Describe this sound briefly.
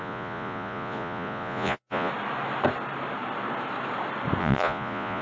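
Handling noise as things are picked up and set down.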